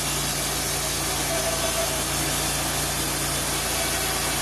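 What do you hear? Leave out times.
Engine-driven portable bandsaw mill sawing lengthwise through a pine beam: the engine runs steadily under load while the band blade cuts.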